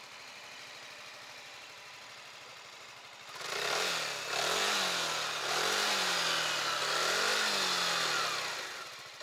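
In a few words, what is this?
scooter engine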